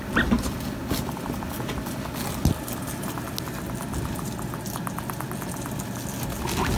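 Guinea pig scuffling and shifting about in a fabric hammock: soft rustling of cloth, with a sharp knock a little under two and a half seconds in and a quick run of soft clicks in the middle.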